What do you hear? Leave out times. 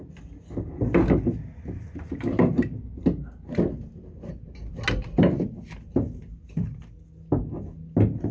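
An alternator being worked out of a car's engine bay, knocking and clunking against the metal of the engine and bodywork.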